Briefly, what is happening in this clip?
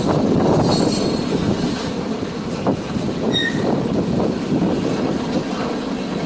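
Freight train cars rolling past, a steady rumble of steel wheels on rail.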